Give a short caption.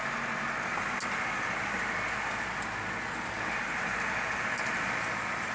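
Car engine running and tyre noise on a sandy dirt street, heard from inside the cab, with a few sharp knocks and rattles from bumps.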